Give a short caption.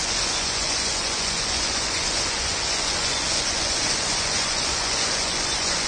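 Steady rain falling on the leaves of garden trees and shrubs: an even, unbroken hiss.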